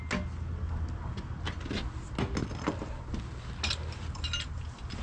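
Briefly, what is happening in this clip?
Light metallic taps and clinks from clamps being handled and fitted onto a steel axle tube.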